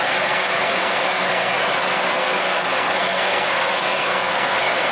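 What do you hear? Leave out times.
Kubota DC-108X rice combine harvester at work cutting and threshing rice, its diesel engine running steadily under a dense, continuous mechanical clatter from the harvesting and threshing gear, with a few faint steady whining tones.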